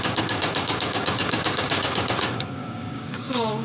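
Electric domestic sewing machine stitching a seam, a fast even clatter of about eight stitches a second. It stops about two and a half seconds in, as the stitching reaches its planned end point.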